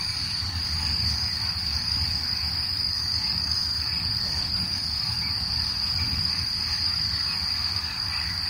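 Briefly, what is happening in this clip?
Steady, high-pitched trilling of an outdoor insect chorus.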